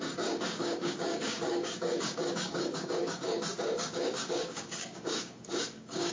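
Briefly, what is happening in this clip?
Hand-sanding a carved tupelo wood bird.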